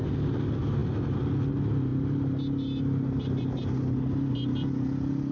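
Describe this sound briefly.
Motorcycle engine running under way, its note rising and falling with the throttle, over steady wind and road rush.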